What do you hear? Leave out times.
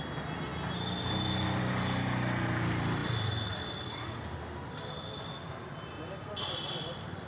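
Street traffic noise, with a motor vehicle passing.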